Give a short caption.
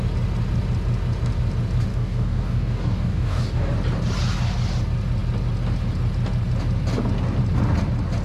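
Vehicle engine idling with a steady low rumble.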